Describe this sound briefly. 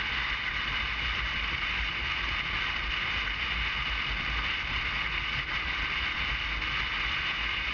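Motorcycle riding at a steady speed: a loud, unbroken wind rush over the bike-mounted microphone, with the engine and tyre noise beneath it.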